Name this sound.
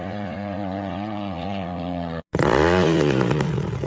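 dirt bike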